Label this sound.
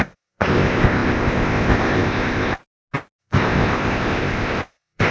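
microphone hiss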